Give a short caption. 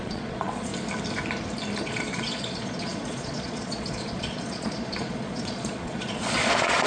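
Leafy greens sizzling in a hot frying pan.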